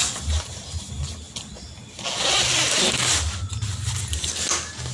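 Nylon riding jacket rustling as it is handled and opened, with a longer swish of fabric about two seconds in and a couple of small clicks. A low hum runs underneath.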